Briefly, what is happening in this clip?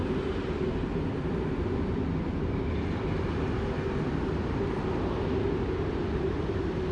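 Belgian Railways Class 96 (AM96) electric multiple unit running along the line, heard from inside the carriage: steady rolling noise with a constant low hum.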